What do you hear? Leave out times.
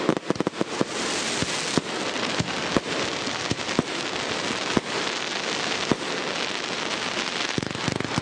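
Aerial fireworks going off in quick succession: many sharp bangs over a steady crackling hiss of burning stars.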